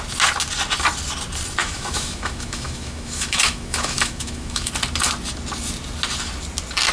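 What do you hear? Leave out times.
Tyvek sheet being handled and cut: crinkling rustles and scissors snipping through the Tyvek.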